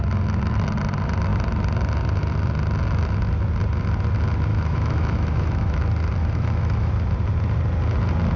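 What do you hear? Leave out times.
A road vehicle's engine running as it drives along a winding mountain road.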